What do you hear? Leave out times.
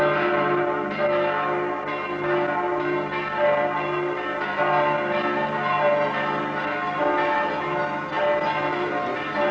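Several church bells pealing together, a continuous mass of overlapping strikes with long ringing tones.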